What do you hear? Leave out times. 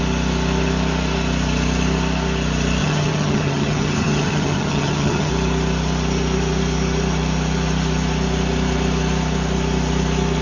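Big Red XP portable band sawmill running steadily, its engine under load as the band blade cuts through an oak log. The sound is an even, unbroken hum with no rise or fall.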